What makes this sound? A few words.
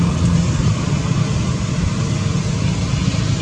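engine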